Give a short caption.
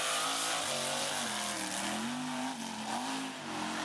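Off-road race truck's engine at hard throttle, its pitch rising and falling several times as it revs and pulls, over a hiss of tyres and dirt.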